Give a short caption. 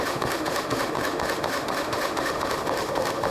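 Bernina 590 sewing machine stitching at speed in free-motion embroidery, a fast, even run of needle strokes.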